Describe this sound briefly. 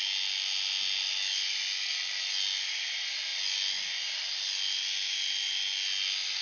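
Electric sheep-shearing handpiece running steadily through a ram lamb's fleece: a high-pitched mechanical buzz as the cutter shuttles across the comb.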